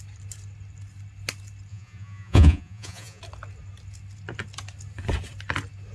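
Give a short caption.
Hands handling a steel watch and a folding pocket knife: a few sharp clicks and knocks.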